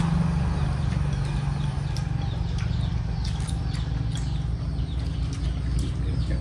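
Small birds chirping in short falling calls over a steady low rumble, with a few light clicks of chopsticks against rice bowls.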